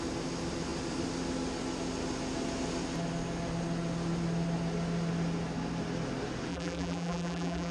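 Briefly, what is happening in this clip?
John Deere 9570 STS combine running with a steady machine hum while its unloading auger empties corn from the grain tank. The hum shifts a little in pitch and level a few times.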